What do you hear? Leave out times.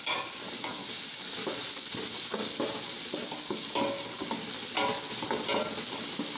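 Chopped onion and garlic frying in olive oil in a metal pot, sizzling steadily as the onion softens. A spoon scrapes and knocks against the pot as it stirs.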